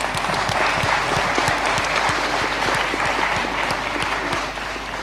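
Applause from the panelists and audience, a dense patter of hand claps that gradually dies away over the last couple of seconds.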